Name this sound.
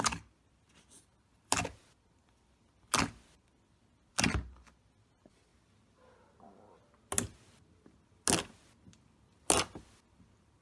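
slime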